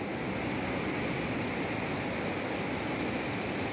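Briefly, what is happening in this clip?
Steady rush of river water pouring through open barrage gates and churning in the channel below.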